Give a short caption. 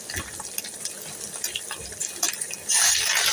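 Metal spoon stirring and scraping a thick mixture in an aluminium pot on a gas burner: repeated scrapes and clinks against the pot over a steady frying sizzle.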